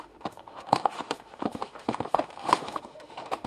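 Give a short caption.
Hands opening a cardboard figure box and sliding out its clear plastic insert: irregular crinkling of stiff plastic, cardboard rubbing and many small clicks.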